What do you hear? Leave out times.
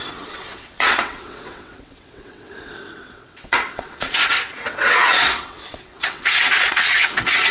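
Copper conductor strips being slid out of aluminium track-lighting extrusions: metal scraping and rubbing along the channel in irregular bursts, with clinks and clatter as the lengths knock together.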